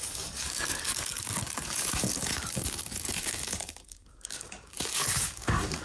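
Clear plastic stretch wrap around a large framed picture crinkling and crackling as the frame is handled and tilted, in two stretches with a short lull about four seconds in.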